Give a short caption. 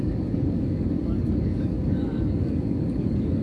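Jet airliner cabin noise: an even, steady low rumble of engines and airflow heard from inside the cabin, with no change in level.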